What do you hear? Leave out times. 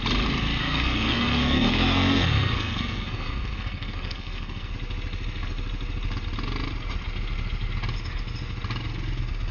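Polaris Sportsman ATV's single-cylinder four-stroke engine running, revving up and down.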